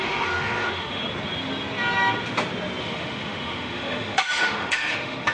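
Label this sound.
spatula on griddle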